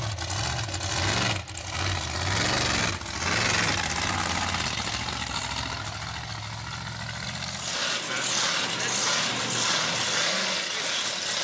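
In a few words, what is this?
truck engine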